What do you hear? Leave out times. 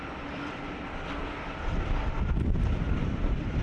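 Boeing 777-200 airliner during pushback.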